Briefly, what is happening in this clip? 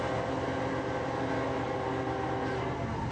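Diesel locomotive's air horn sounding a chord in long blasts over the engine's steady drone, heard from inside the cab.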